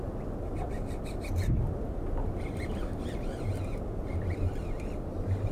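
Fishing reel being cranked to wind in a hooked fish, a soft rasping with a few clicks, over a low rumble.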